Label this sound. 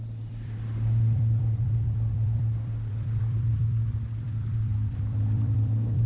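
boat engine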